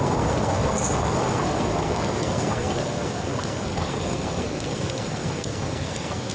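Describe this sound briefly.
Water trickling: a soft, steady rush that slowly gets quieter, with scattered faint drips or ticks.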